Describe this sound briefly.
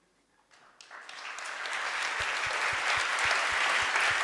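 Audience applauding.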